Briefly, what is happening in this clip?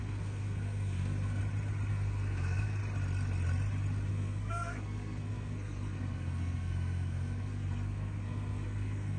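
Kubota diesel engine of a WOLF WE15 mini excavator running steadily, its drone swelling at intervals as the hydraulics load it while the arm and bucket dig.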